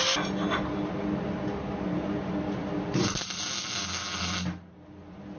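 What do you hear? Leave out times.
A ratchet wrench clicking as a nut is tightened on a bolt.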